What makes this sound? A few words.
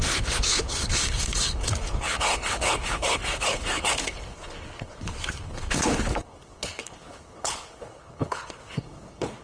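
hand saw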